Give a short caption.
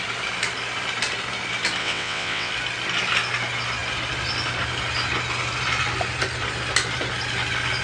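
Battery-powered TrackMaster toy train running on plastic track: its small motor and gearbox whir steadily, with irregular sharp clicks and ticks throughout.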